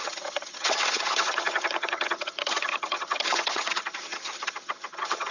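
Marker pen writing on a whiteboard: faint, irregular taps and short scratches of the pen strokes.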